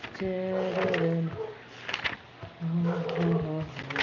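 A woman's voice drawling long, held vowel sounds that step down in pitch, in two stretches: one from about half a second in and one near the end.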